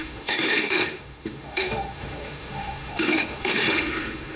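A metal spoon knocking and scraping against a pan, about six sharp knocks, as fried onions are lifted out of hot oil, with the oil sizzling faintly underneath.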